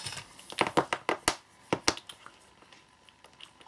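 Four AA nickel-metal hydride batteries handled and set down into a row on a mat: several sharp clicks and taps in the first half, then only faint handling.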